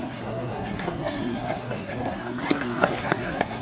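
Scattered background voices of spectators and players talking and calling out, none close. There are a few short sharp clicks near the end.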